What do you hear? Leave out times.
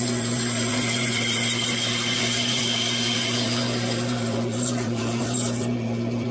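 Bandsaw running with a steady motor hum while its blade cuts through a small block of wood in two passes.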